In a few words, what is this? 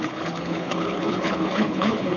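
model boat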